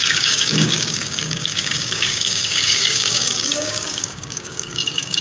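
Samosas sizzling and crackling as they deep-fry in hot oil in an aluminium pot. The sizzle thins out about four seconds in.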